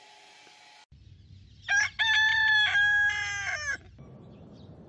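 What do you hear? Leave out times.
Rose-ringed parakeets give a few brief, sharp squawks and clicks over a faint steady hum.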